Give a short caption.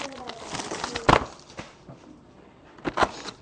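A hobby box of trading card packs being torn open and the foil packs ripped and handled: irregular crinkling, tearing and clicking.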